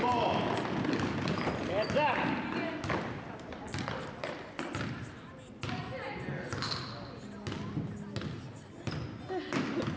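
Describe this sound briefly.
A basketball being dribbled on a hardwood gym floor, a run of irregular bounces, under the shouts and chatter of spectators and players in a large gym.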